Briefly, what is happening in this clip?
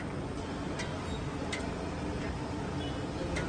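Bhature deep-frying in a large kadai of hot oil: steady sizzling, with a few light clicks of a metal slotted spoon against the pan.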